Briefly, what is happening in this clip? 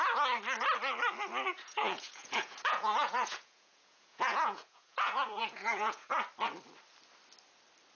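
Small terrier play-growling and barking under a blanket, in bursts of wavering, rumbling growls broken by short barks.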